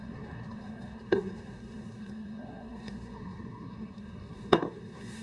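A brush taps twice against a ceramic plate, about a second in and again near the end, over a steady low hum. A faint distant siren rises in pitch in the middle.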